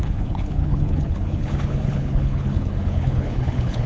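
Motorboat engine running steadily as the boat passes, a low hum over wind and water washing against rocks. A small splash right at the start as the thrown chum hits the water.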